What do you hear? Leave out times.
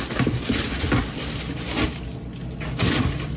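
Tissue paper rustling and crinkling as it is pulled out of a cardboard shipping box, with the knocks of a cardboard shoe box being handled.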